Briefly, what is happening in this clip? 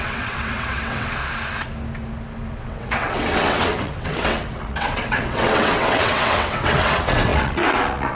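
Stainless steel pans knocking and scraping against a steel sink while being scrubbed in soapy water, over a steady mechanical hum of kitchen machinery.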